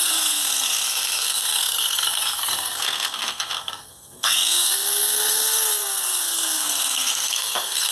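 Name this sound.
angle grinder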